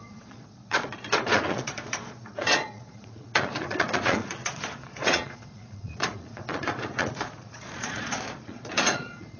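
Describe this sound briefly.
Flatbed trailer strap winches being cranked tight with a winch bar, to tension the straps over a load of steel coils: repeated ratcheting clicks from the winch pawls, in short irregular bursts.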